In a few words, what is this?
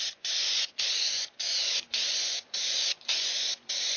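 spray can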